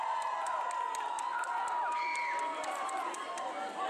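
Audience cheering and screaming, with long held high-pitched shrieks over the din of a crowd.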